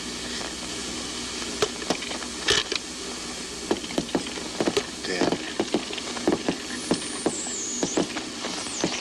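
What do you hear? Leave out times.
Scattered gunshots, sharp irregular cracks at uneven intervals, over a steady hiss of old film sound.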